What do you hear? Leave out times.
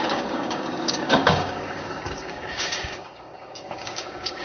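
A foil-lined metal pan being slid into a toaster oven and the oven's glass door being closed.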